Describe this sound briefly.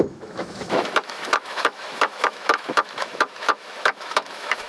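Steel claw hammer tapping wooden plugs into the screw holes of teak deck planks. A few single blows come first.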